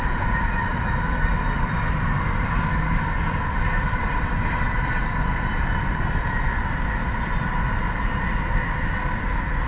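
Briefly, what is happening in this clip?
Double-stack intermodal container train rolling past: a steady rumble of the wagons on the rails, with a faint steady high tone running through it.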